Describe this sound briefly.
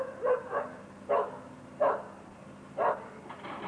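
A dog barking over and over, about nine short barks at uneven spacing, over the steady hum of a hydraulic excavator's engine.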